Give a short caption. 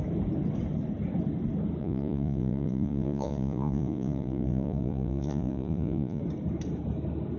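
Boeing 737 jet engines at takeoff thrust, heard inside the cabin as a loud, steady low rumble and roar through liftoff and the initial climb.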